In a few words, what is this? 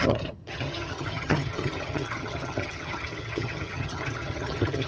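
bath tap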